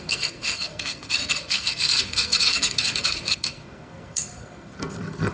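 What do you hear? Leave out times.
A metal spoon scraping cocoa powder through a fine wire-mesh sieve.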